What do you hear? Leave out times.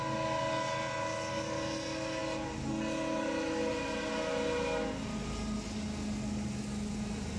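Freight locomotive FSRR 4714's multi-note air horn blowing long chord blasts.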